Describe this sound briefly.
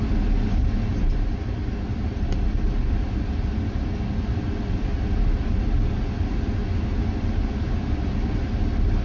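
Vehicle cabin noise while driving on a sand beach: a steady low rumble of engine and tyres.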